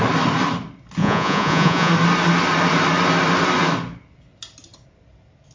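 Small electric food chopper pulsed to regrind wheat flour that came out a little coarse. A short burst is followed by a longer run of about three seconds, and the motor stops about four seconds in.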